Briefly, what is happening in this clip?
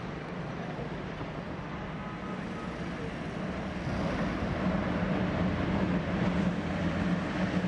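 Double-headed HXD1C electric locomotives approaching and drawing alongside.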